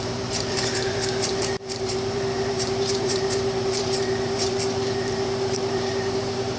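Homemade solenoid engine running: its iron-nail plunger and bent-wire crankshaft contact make irregular sharp clicks several times a second over a steady hum.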